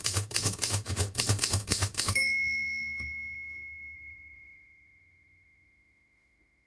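Manual typewriter typing a quick run of about ten key strikes, then a single bell ding that rings on and slowly fades away.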